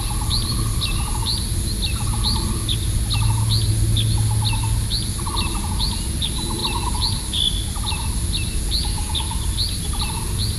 Beitou, Taipei - In the temple square
Environmental sounds, In the temple square, Sony PCM D50 + Soundman OKM II
台北市 (Taipei City), 中華民國, 22 June 2012, 07:05